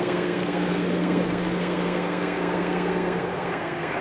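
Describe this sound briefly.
Ditch Witch JT9 directional drill's engine running steadily, with a hum that shifts in pitch a few times as the machine works.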